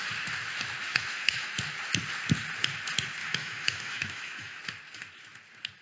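Audience applause dying away, thinning to a few scattered claps near the end.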